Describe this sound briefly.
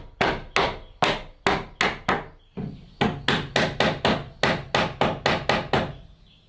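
Claw hammer driving nails into a frame of wooden battens.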